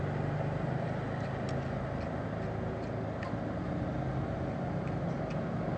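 Steady low drone of roadside traffic, with a few faint sharp clicks of a metal spoon against a plate.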